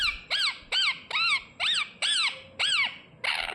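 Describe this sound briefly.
Indian ringneck parakeet calling.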